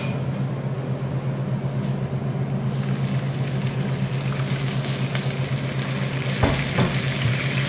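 Water poured into a pan of hot oil and fried onions, setting off a sizzle about three seconds in that carries on. A wooden spatula stirs the pan near the end, over a steady low hum.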